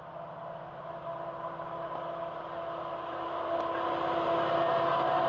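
Diesel freight locomotives approaching with their engines running. The drone grows steadily louder as they close in and reaches the camera near the end.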